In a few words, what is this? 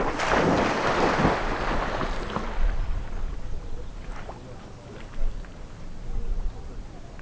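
water splash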